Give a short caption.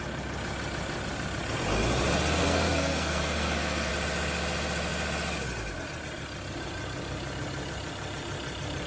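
2014 Ford Ranger's 3.2-litre five-cylinder turbo diesel idling.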